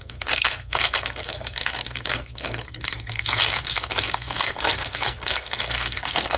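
Foil wrapper of a trading-card booster pack being torn open and crinkled by hand: a dense, irregular run of sharp crinkles and crackles.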